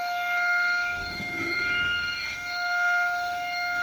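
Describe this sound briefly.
Handheld electric (turbine) paint spray gun running steadily while spraying finish onto wooden ceiling beams: a continuous high-pitched motor whine that wavers in strength.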